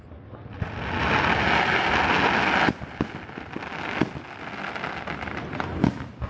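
Aerial fireworks going off: a loud, dense rush of noise builds for about two seconds and stops abruptly, followed by several sharp shell-burst bangs and lighter cracks.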